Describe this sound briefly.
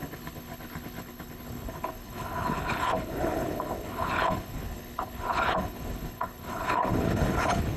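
Lumber being handled and marked on a concrete floor.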